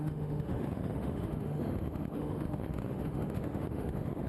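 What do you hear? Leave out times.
Steady rush of wind over a camera mounted on a model glider during an aerotow climb, with the steady hum of the towplane's motor and propeller underneath.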